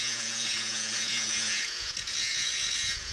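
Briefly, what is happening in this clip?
Electric angle grinder grinding down a weld bead on steel, the motor's whine sagging and picking up again a few times as the disc is pressed into the work and eased off.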